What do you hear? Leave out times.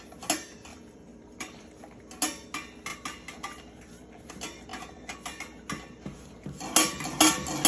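A chocolate Labrador retriever eating from a stainless steel bowl in a metal stand: bursts of metallic clinking and rattling as its muzzle pushes the bowl around in the frame.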